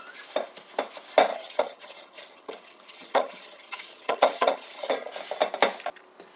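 Paper towel rubbing margarine around the inside of a metal Bundt pan: irregular short scrapes and swishes, with a few light knocks of the pan as it is turned on the counter.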